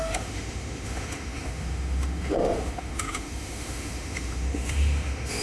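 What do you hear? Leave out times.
Screwdriver working the terminal screws of a metal motor starter.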